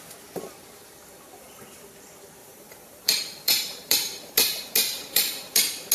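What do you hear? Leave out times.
Hatchet head hammering steel rebar stakes into the ground.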